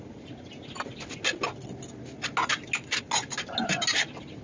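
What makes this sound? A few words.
brass vessels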